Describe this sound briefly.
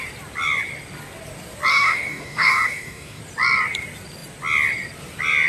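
A bird calling outdoors.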